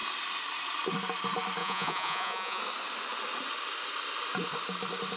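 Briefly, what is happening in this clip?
Tap water running steadily from a bathroom faucet into the sink and over a newly fitted pop-up drain and stopper, which is being tested.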